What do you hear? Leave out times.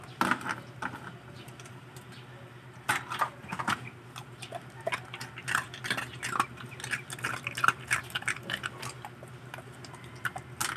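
Belgian Tervuren crunching and chewing ice cubes: irregular sharp cracks and crunches, with short pauses between bouts.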